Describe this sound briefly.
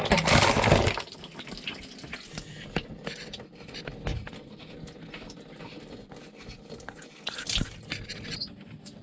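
Cooling water draining out of the open block and exhaust-manifold drain ports of a Volvo Penta 5.7 GSi marine V8, pouring and trickling as the engine is emptied for winterizing.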